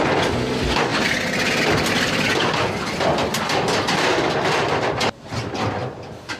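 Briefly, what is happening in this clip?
A Smart fortwo being driven up the steel ramps of a car-transporter trailer.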